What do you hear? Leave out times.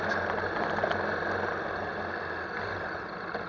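KTM 1190 Adventure's V-twin engine running steadily while the motorcycle is ridden.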